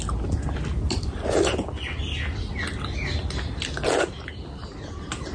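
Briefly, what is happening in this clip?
Close-miked chewing and wet mouth sounds of someone eating curry and rice by hand: many small smacks and clicks.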